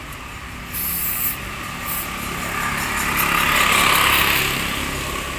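Aerosol antiseptic wound spray hissing onto a cat's wound: a short burst about half a second in, then a longer hiss that swells and fades around the middle.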